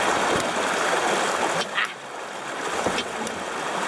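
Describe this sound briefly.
Rushing river water around a kayak running through moving water, a steady noisy wash with a few short knocks and splashes from the paddling.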